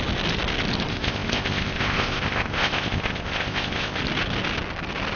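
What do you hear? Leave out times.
Mountain bike tyres rolling over a loose gravel dirt track, a dense steady crackle with small rattles, under wind buffeting the microphone.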